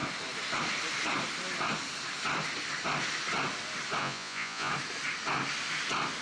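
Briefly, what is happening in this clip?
4-8-2 steam tender locomotive, very similar to the South African Railways Class 19D, working slowly with a train of coal wagons.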